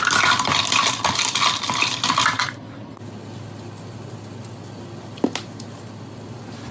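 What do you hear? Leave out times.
A covered plastic pitcher of juice being shaken to mix it.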